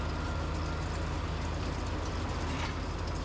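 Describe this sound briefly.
A tractor's diesel engine running steadily, a deep, even drone with machinery noise over it.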